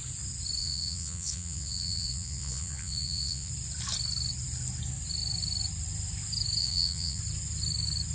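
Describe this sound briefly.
Hands groping in shallow muddy water.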